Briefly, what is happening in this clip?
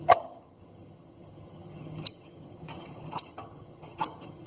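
Small scissors snipping through the roots of a pepper seedling: a series of sharp, irregularly spaced snips during root pruning.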